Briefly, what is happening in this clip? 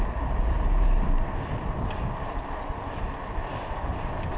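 Wind and road noise on a chest-mounted action camera while riding a bicycle on a paved road.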